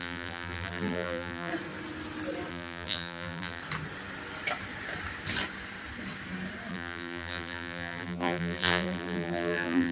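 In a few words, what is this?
voices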